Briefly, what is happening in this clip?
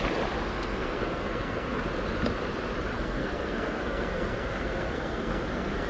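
Water of a small stream running steadily, an even rushing noise.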